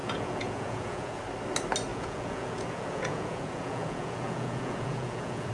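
Light metallic clicks and taps from handling pen kit parts in a pen press while a coupler and lower barrel are being lined up for pressing, with a sharper pair of clicks about one and a half seconds in.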